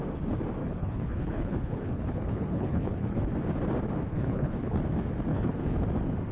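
Loud, steady wind rush over a headset microphone inside a motorcycle helmet while riding at road speed, heaviest in the low end.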